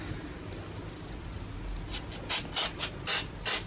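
Aerosol can of artificial snow spray let off in a quick series of short squirts, about half a dozen hisses starting about halfway in.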